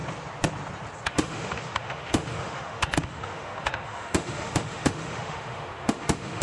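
Fireworks display: aerial shells bursting in a rapid, irregular string of sharp bangs, about two or three a second, over a steady background crackle.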